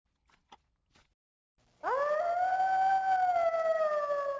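Wolf howling: one long howl starting about two seconds in, sweeping sharply up in pitch, then held and slowly sinking. A few faint taps come before it.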